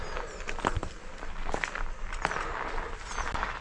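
Footsteps crunching irregularly on a gravel track, with a few faint high chirps.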